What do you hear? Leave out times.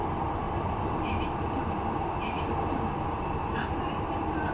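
Hankyu 8300 series commuter car (car 8303) heard from inside, its steady rumble of wheels and motors in a subway tunnel.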